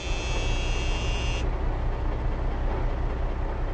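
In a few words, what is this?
engine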